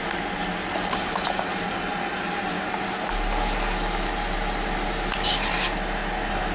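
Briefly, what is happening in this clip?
Steady hum and fan noise of a running desktop computer, broken by scattered single mouse clicks, about a dozen spread irregularly through the stretch.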